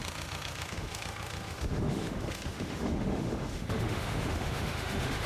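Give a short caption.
Farm tractor engine idling steadily.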